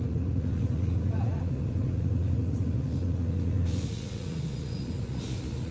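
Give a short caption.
A single-decker bus's diesel engine running under way, heard from inside the passenger cabin as a steady low drone.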